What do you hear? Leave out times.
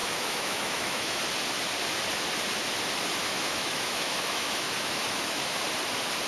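Whitewater rapids rushing steadily over rocks.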